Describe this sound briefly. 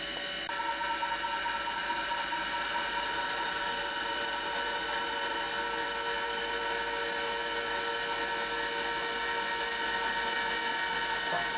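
Small CNC engraving machine running while it engraves.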